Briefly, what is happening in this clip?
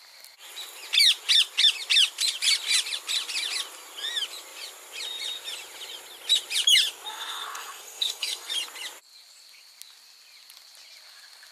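Rose-ringed parakeets screeching in rapid runs of shrill calls.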